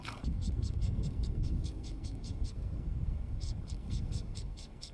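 A small crappie splashes into the water as it is released, then a fly reel's ratchet clicks evenly, about five clicks a second with a short pause near the middle, as line is pulled off it, over a low rumble.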